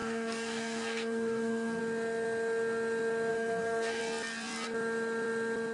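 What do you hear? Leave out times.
Combination planer-jointer running with a steady hum.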